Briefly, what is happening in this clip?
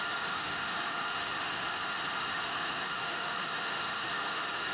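Electric heat gun blowing steadily while shrinking heat-shrink tubing onto a battery cell's terminal tab.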